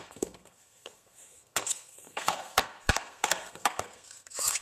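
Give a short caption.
Hockey pucks being shot off a TPS R8 stick on a concrete floor: a long run of sharp clacks and cracks as the blade slaps the concrete and strikes the puck and the pucks bang into the concrete wall, coming in clusters with short gaps.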